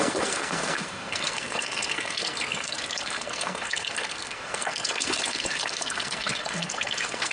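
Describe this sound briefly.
Sleeping bag shell rustling and crinkling as it is handled and stuffed into its stuff sack.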